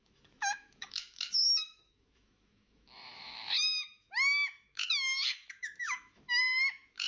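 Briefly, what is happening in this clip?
Indian ringneck parakeet squeaking and chattering: a busy run of sharp, whistled calls whose pitch rises and falls.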